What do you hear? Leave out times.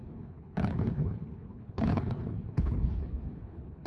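Daytime fireworks display.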